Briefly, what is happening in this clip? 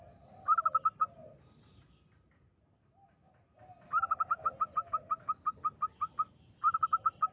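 Zebra dove (perkutut) singing with a rapid rolling trill.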